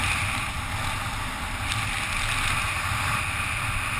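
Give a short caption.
Wind rushing over a helmet-mounted camera, with bicycle tyres hissing on wet asphalt during a fast road descent. A steady rush with a low rumble.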